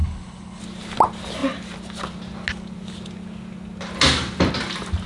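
A few short, sharp pops and clicks spread over several seconds, one about a second in with a quick rise in pitch, over a faint steady hum.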